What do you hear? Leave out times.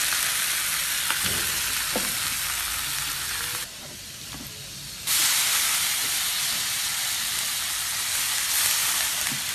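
Sliced shallots and garlic, and later mung bean microgreens, sizzling in hot oil in a wok while a spatula stirs them. The sizzle cuts abruptly between louder and quieter stretches several times, with a few light scrapes of the spatula on the pan.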